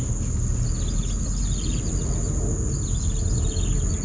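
Outdoor insect chorus: a steady high-pitched drone with repeated bursts of chirping calls, over a strong low rumble.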